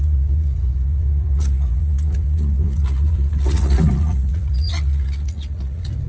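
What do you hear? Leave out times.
Jeep Wrangler Rubicon's engine and drivetrain droning steadily in the cabin at slow trail speed. Scattered ticks and short scrapes from brush and branches rub along the body.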